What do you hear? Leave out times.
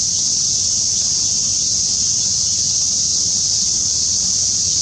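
A steady chorus of insects: an even, unbroken high-pitched buzz that holds at the same level throughout.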